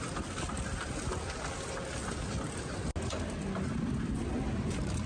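Road rumble and wind noise from riding in an open vehicle, with scattered light rattles and clicks. The sound cuts out for an instant about three seconds in, then a sharp click follows, and the low rumble grows stronger near the end.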